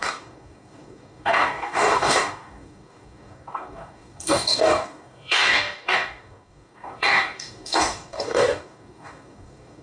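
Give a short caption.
Small glass jars and a plastic cup being handled on a table.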